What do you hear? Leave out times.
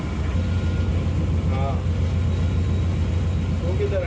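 General Electric AGE-30 diesel-electric locomotive engine working as the train pulls away, a deep, steady chugging.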